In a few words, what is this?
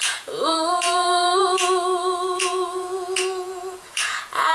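finger snap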